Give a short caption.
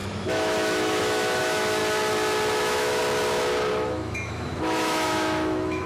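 Diesel freight locomotives running as they pull past close by, with a steady low rumble and a gliding whine.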